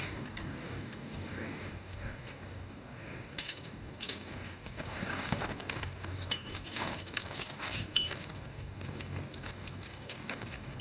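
Metal climbing gear, the carabiners and cams racked on a harness, clinking and jangling as the climber moves and handles it. The clinks come in clusters: a few around three and a half seconds in, a longer run through the middle, and single clinks near the end.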